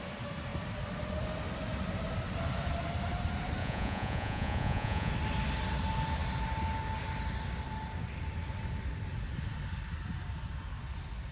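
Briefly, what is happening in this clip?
Twin jet engines of an Airbus A320-family airliner spooling up to takeoff thrust as it starts its takeoff roll.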